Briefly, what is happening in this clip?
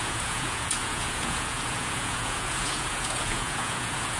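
Steady rain hiss.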